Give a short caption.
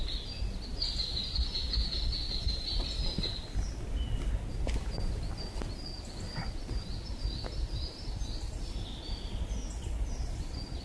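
Woodland birds singing: a near-continuous run of short, high chirps and trills.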